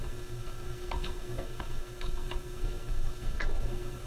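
Light, irregular clicks and ticks of a screwdriver blade and pump parts being handled as the screwdriver is fitted into the back of the pump motor to hold its shaft, with one sharper click near the end, over a faint steady hum.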